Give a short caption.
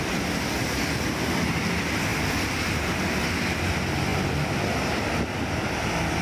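Steady road traffic on a wet road: cars, motorcycles and trucks passing, tyres swishing on the wet asphalt.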